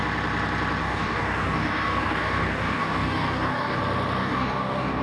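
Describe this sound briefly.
New Holland Ghazi 65 hp tractor's diesel engine idling steadily.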